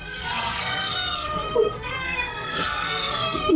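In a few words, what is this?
kitten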